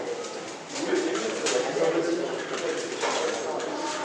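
Murmur of many people talking at once in a room, with a few sharp clicks.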